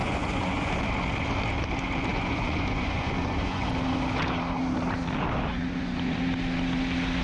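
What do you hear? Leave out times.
2019 Kawasaki jet ski engine running under way, its pitch shifting up and down with the throttle, with wind buffeting the microphone.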